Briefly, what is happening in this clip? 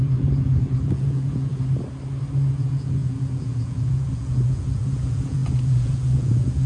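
Steady low hum of a ventilation fan blowing air out through a building's louvered vent.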